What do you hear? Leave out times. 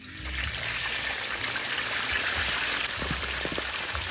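Pig's head deep-frying in hot oil in a large wok.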